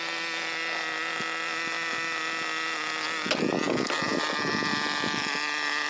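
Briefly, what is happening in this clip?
Redcat Shockwave nitro RC buggy's glow engine: a series of short clicks from starting attempts.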